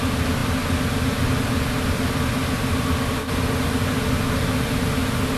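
A steady low machine hum, like a motor or fan running, with a faint hiss over it.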